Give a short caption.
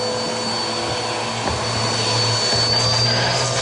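Bissell vacuum running steadily with a thin high whine while its hose sucks small crunchy debris off a hardwood floor.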